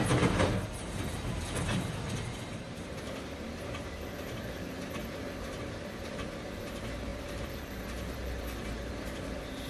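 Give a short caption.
Heavy engine lathe running, its tool cutting a large steel shaft with a steady mechanical noise.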